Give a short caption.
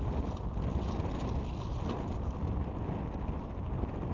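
Wind buffeting the microphone of a mountain bike rider's camera, mixed with the tyres and bike rattling over a gravel track.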